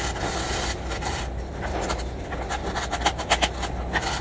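Hand sanding a wooden chair post with a loose sanding disc: faint scratchy rubbing strokes, with a run of short, quick strokes a little past halfway.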